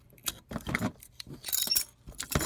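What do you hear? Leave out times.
Small metal parts of an opened hard drive clinking and rattling as it is handled.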